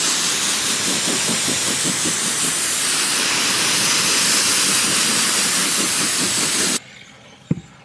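A jet of water from a spray wand rinsing wheel and tire cleaner off a mud-caked all-terrain tire and wheel: a steady, loud hiss with the splatter of water on rubber. It cuts off sharply near the end, followed by a single short knock.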